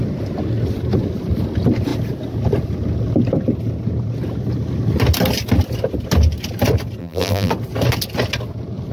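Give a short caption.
Yamaha 15 hp outboard motor running steadily on a small fibreglass boat.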